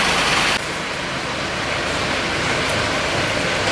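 Large mobile fire-service ventilation fan blowing with a loud, steady rush that cuts off abruptly about a second in, followed by the lower, steady sound of a diesel truck engine idling.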